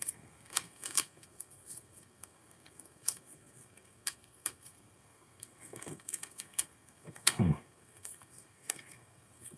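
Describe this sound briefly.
Plastic Technic-style building-block pieces clicking and tapping as they are handled and pressed together: faint, scattered, irregular clicks.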